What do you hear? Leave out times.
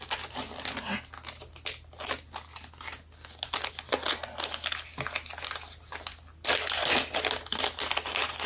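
Thin clear plastic zip-lock bags holding small metal filigree pieces, crinkling and rustling in irregular crackles as they are handled.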